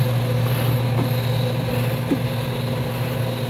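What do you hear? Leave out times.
Steady low machine hum, with a few faint small clicks.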